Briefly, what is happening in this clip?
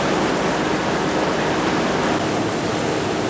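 Steady, even rushing noise that holds the same level throughout, with no distinct events.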